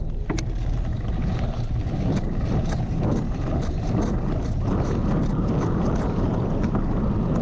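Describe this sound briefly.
Calibre Bossnut mountain bike riding fast down a gravel woodland track: steady tyre rumble and wind on the microphone, with frequent small clicks and rattles from the bike over bumps.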